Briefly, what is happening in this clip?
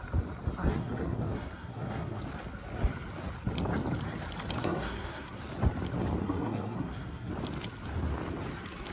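Wind buffeting the microphone over the rumble of an electric mountain bike's tyres on a dirt trail, with irregular knocks and rattles as the bike rides over bumps.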